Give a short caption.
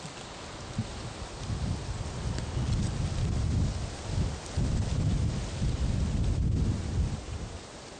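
Wind buffeting the microphone in uneven low gusts.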